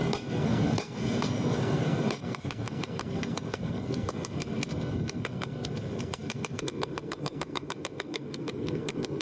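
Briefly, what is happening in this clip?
Hand hammer striking glowing 5160 high-carbon steel on an anvil to forge a knife blade.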